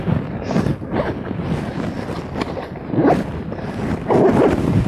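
A zipper pulled a few times in short strokes, among rustling handling noises.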